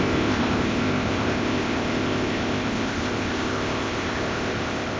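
Steady machine hum with several low tones from a diode laser hair removal machine's cooling system running at its maximum setting. It fades out near the end.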